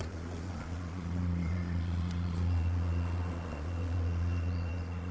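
Low, steady engine drone that swells through the middle and eases off toward the end, like a motor passing at a distance.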